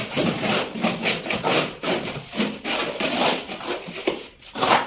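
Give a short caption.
Plastering tools scraping and rubbing over fresh cement plaster on a wall in rough back-and-forth strokes.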